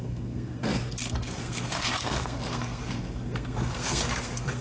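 Paper cash and envelopes being handled: faint rustling and crinkling with a few soft taps, the clearest about a second in and just before the end.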